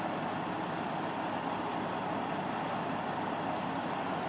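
Heavy recovery truck's diesel engine running steadily.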